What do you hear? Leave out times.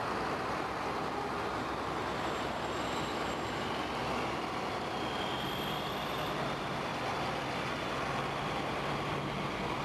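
International 4900 truck's diesel engine running as the truck drives slowly across a dirt yard.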